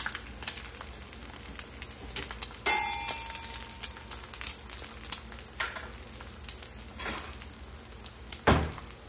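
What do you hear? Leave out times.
Fried eggs sizzling in oil in a de Buyer Mineral B carbon steel pan, with a metal fork scraping and tapping against the pan.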